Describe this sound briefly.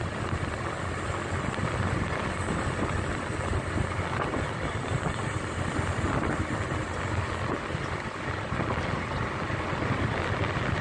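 Motorcycle engine running steadily while riding.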